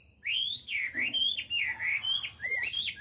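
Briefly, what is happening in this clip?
Chinese hwamei singing loudly: long, varied phrases of rich whistles and fast repeated notes, broken by a few short pauses.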